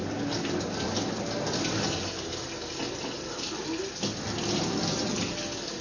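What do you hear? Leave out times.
Kitchen faucet running steadily, its stream splashing over hands and button mushrooms being rinsed in the sink.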